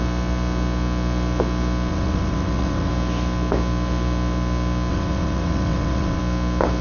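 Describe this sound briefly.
Steady low mains hum, with four faint clicks spread through it as janggi pieces are set onto the demonstration board.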